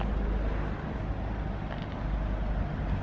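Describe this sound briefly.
Mercedes-Benz Sprinter 313 CDI van's four-cylinder diesel engine running at low revs as the van edges into a parking space: a steady low rumble.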